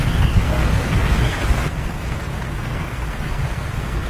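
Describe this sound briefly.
Fountain jets splashing steadily into a shallow basin, with wind buffeting the microphone as a low rumble.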